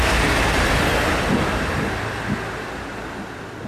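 A loud, deep rushing rumble that starts abruptly just before and fades away steadily over several seconds.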